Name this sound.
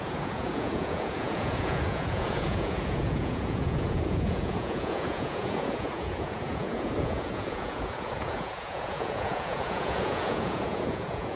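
ocean waves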